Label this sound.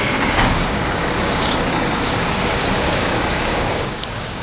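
ambient noise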